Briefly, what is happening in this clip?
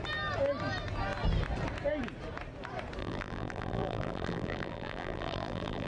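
Overlapping voices of people talking and calling close by, many at once, with no single clear speaker.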